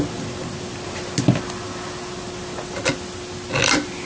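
Screwdriver backing out the steel tang screw of a Marlin 1895 lever-action receiver: a few light clicks spaced about a second apart, then a short louder scrape near the end as the loosened screw is taken out.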